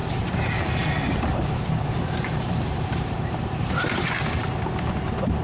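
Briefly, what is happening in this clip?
Dodge Ram 1500 pickup crawling slowly over a rough trail, a steady low rumble heard inside the cab with the window open, with scattered clicks and brief scrapes of branches and twigs brushing against the truck.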